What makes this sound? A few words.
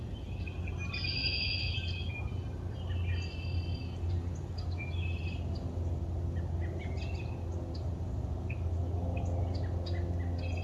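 bird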